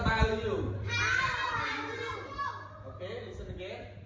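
Several children's voices talking together in a classroom, overlapping and echoing in the hard-walled room, with a steady low hum underneath.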